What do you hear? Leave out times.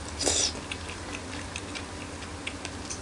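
A person eating a stir-fry of lettuce with chopsticks.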